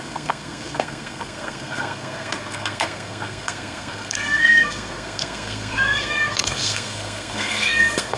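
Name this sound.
cat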